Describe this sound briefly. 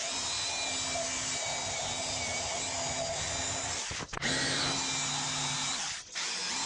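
Portable band saw running as it cuts through a metal bar held in a vise.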